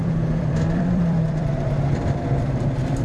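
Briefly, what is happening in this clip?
Citroën Saxo VTS 8-valve 1.6-litre four-cylinder engine heard from inside the cabin, working hard around a circuit.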